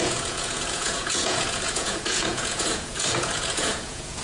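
Four short, sharp mechanical clicks, about a second apart, over a quiet room.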